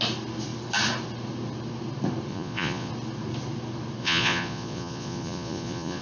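Pool balls clacking across two shots, with sharp clacks of cue on cue ball and ball on ball. The loudest comes about half a second in and another about four seconds in, with softer knocks between them. A low steady hum runs underneath.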